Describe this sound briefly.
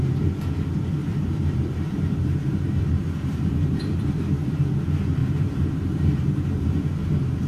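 Steady low mechanical rumble with a few sharp metallic clinks.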